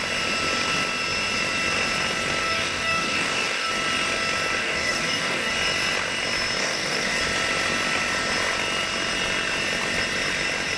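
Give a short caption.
Heavy transport helicopter's engines, rotors and gearbox heard from inside the cabin: a steady loud drone with a constant high whine.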